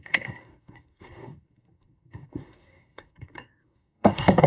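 Metal clicking and rattling as a pin spanner is worked on the flange nut of an angle grinder, with a louder clatter for about half a second near the end.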